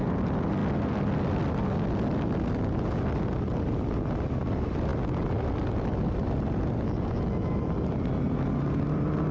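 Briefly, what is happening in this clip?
Van Diemen RF01 Formula Ireland racing car's engine under hard acceleration.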